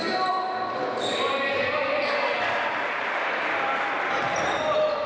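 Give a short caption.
Live basketball game sound in a sports hall: the ball bouncing on the court amid indistinct players' and benches' voices, echoing in the hall.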